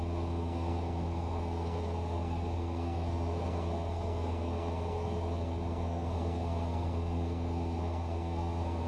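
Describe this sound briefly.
Cessna 150's four-cylinder Continental O-200 engine and propeller droning steadily in flight, heard from inside the cockpit.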